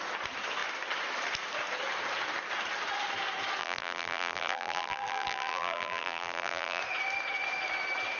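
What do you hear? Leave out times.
Small audience clapping steadily, with a few voices calling out over the applause.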